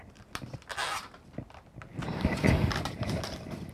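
Latex modelling balloons being handled and set down: a few light knocks and a short rustle about a second in, then a stretch of rubbing latex-on-latex handling noise for over a second.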